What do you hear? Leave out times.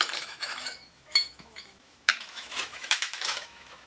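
Metal parts clinking and clattering in irregular spurts as the chainring and its lockring are worked off the drive side of a Bosch mid-drive motor.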